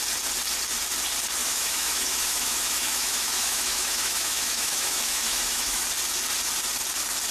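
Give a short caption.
Steady rain falling, an even hiss with faint individual drop taps here and there.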